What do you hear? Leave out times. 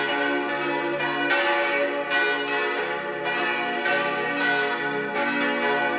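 Full peal of a church's bells, the main peal tuned d', f♯', a', b', ringing together.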